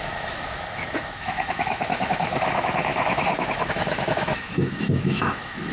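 Wood glue squeezed from a plastic squeeze bottle onto a pine batten, giving a fast, sputtering crackle for about three seconds, followed by a few wooden knocks as blocks are set down on the board.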